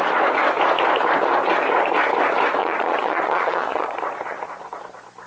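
Audience applause, a dense patter of many hands clapping, that fades out over the last couple of seconds.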